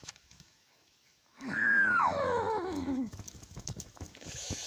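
A child's voice gives one long wavering wail that slides from high to low over about a second and a half, with rustling and clicks from handled plush toys and a breathy hiss near the end.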